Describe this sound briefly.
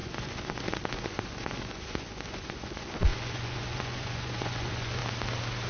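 Hiss and crackle of an old film soundtrack, with a few sharp pops.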